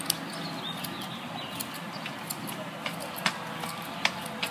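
Small scissors snipping grass: irregular sharp clicks a second or so apart over a faint outdoor hiss.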